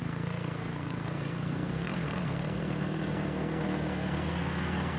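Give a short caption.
ATV engine running steadily under way on a dirt trail, its revs rising and falling with the throttle.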